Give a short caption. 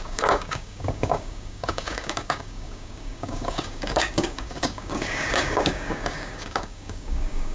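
Oracle cards being dealt one by one onto a tabletop.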